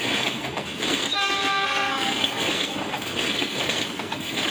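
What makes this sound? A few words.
train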